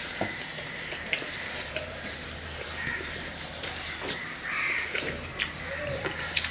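Eating by hand: fingers squishing and mixing rice on a steel plate, with chewing and sharp little clicks scattered through, over a steady low hum.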